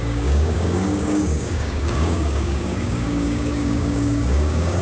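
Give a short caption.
Turbocharged engine of a heavily tuned Mitsubishi Lancer race car running at idle, its pitch wavering slightly up and down.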